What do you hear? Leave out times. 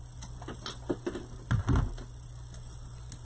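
Steady electrical hum with light clicks and rustles of craft tools and wreath decorations being handled on a worktable.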